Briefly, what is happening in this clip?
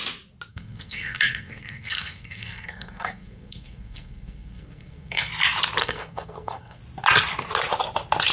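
Clear slime being pulled and squeezed by hand, making clicky, crackling sounds in two busy spells.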